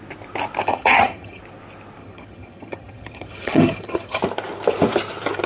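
Paper and a cardboard box being handled: a few short rustles and knocks about half a second in, then a run of rustling and tapping from about three and a half seconds in as a hand moves a paper insert and the manual about inside the small box.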